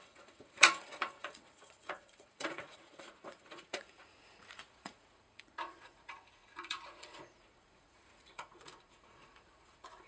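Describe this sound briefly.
Metal hand tools clicking and clinking against the carburetor and fuel-tank fittings of a Briggs & Stratton 5 HP engine during carburetor work. The sharp metallic clicks come irregularly.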